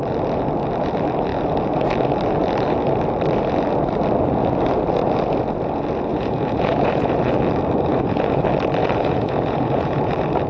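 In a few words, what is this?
wind noise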